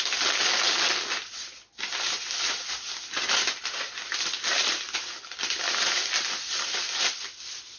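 Thin plastic shopping bag crinkling and rustling as it is handled and rummaged through, in uneven rustles with a short gap about one and a half seconds in.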